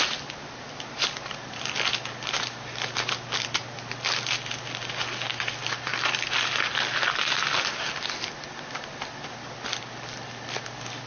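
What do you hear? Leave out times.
Cellophane crinkling: irregular sharp crackles.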